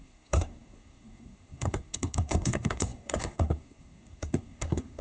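Typing on a computer keyboard: a single keystroke about half a second in, a quick run of keystrokes for about two seconds, then a few more near the end.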